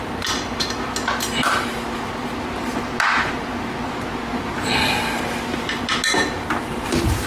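Scattered small clicks and knocks of a hand tool and a mounting bolt against an inline skate frame as the frame is fitted to the boot, loudest about three seconds in, with a quick run of clicks near the end. The bolt being worked is stripped.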